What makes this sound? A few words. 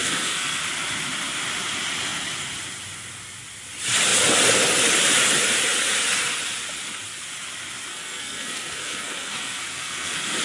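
rushing noise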